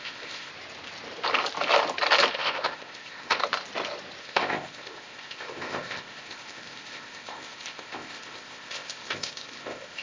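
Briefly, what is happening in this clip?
Steady rain pattering on surfaces.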